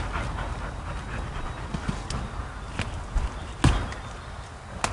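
Two Labradors digging at soil over a buried corrugated iron sheet: faint scraping and scuffing, with one sharp knock about four seconds in and a smaller one near the end.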